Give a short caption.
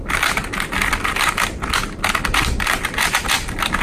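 GoCube Edge smart cube's plastic layers clicking and clacking as they are turned rapidly in a speed solve, in fast flurries of turns broken by several short pauses.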